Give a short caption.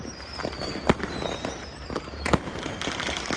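Fireworks and firecrackers going off near and far in a dense, continuous run of bangs and crackles.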